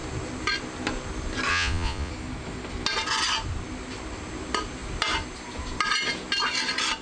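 Cooked pork adobo being scraped out of a metal cooking pot into a ceramic casserole dish: a string of short metal scrapes and clinks against the pot, about one a second, with a longer run of scraping near the end, over a steady low hum.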